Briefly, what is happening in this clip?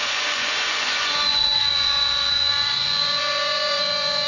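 Handheld electric plunge router running at speed and cutting into a wooden board, a loud steady high whine whose tone shifts a few times as it is worked through the cut.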